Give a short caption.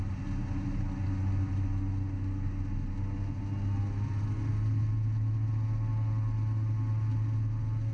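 Pratt & Whitney turboprop engine and propeller of a Thrush crop-duster running loudly, heard from inside the cockpit.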